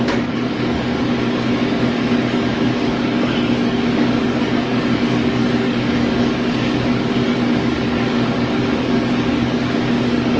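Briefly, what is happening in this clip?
Steady machine hum, like a running fan or cooling unit, with a low even drone. A few short clicks stand out over it.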